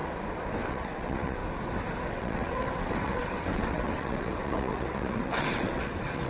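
ЭП2Д electric multiple-unit train running along the line, a steady rumble of wheels on track. Two sharp knocks about a second apart come near the end.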